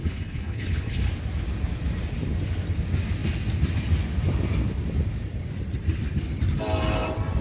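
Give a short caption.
Freight train of tank cars rolling past close by, with a steady low rumble and clatter of wheels on rail.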